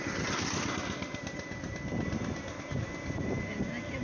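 Running noise of a small road vehicle carrying the phone: a rumble with frequent jolts and rattles, and a steady high whine throughout.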